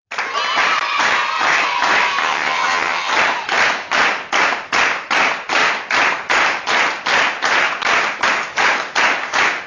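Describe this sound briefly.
Crowd applause, starting abruptly.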